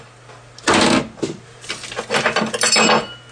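A ratchet's last couple of clicks, then two bursts of metal clinking and scraping as the battery hold-down bolt comes out and the metal hold-down bracket is worked loose.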